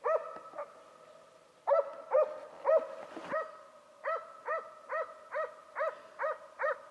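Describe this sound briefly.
Moose-hunting dog barking at bay, the steady bark that signals it is holding a bull moose in place.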